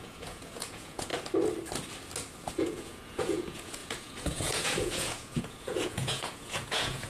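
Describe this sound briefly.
Cats playing in and on a cardboard box.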